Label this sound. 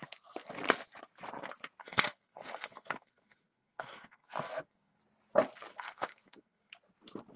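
plastic wrapper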